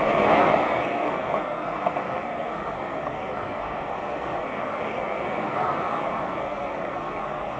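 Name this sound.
shortwave radio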